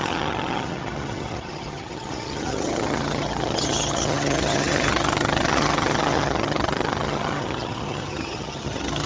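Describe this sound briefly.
Several go-kart engines running as a pack of karts laps the circuit. The engine note swells as karts come close and fades as they move away, rising and falling several times.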